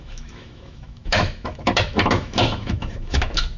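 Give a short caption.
Ratchet wrench clicking in repeated bursts as bolts are backed out.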